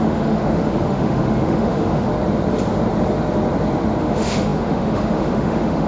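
MAN ND323F bus's 320 hp MAN D2066 diesel engine and driveline running steadily under way, heard from inside the passenger cabin along with tyre noise on a wet road. A brief hiss cuts in about four and a half seconds in.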